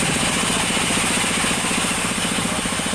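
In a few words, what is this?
band saw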